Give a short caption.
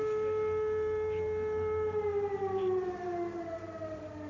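Electric motor-driven fire siren (civil-defence type) sounding a loud steady tone as the alarm that calls out the fire brigade.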